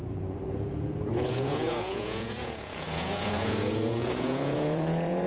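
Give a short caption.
A car's engine revving hard as it accelerates away.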